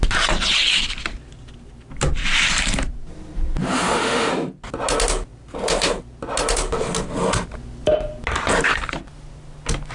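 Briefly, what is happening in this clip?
Small neodymium magnetic balls clicking and clattering as strips of them are snapped together and pressed onto larger panels: quick sharp clicks mixed with short rattling runs.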